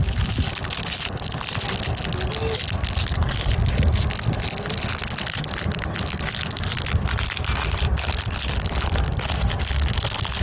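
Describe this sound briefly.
Clear plastic candy wrapper crinkling and crackling as fingers work it open.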